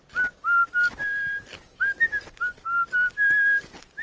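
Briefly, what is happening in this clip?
A few faint clicks.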